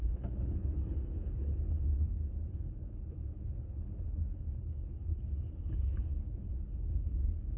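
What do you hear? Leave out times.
Steady low rumble of engine and tyre-on-snow road noise inside the cabin of a Subaru Crosstrek on Blizzak winter tyres, driving along a snow-covered road.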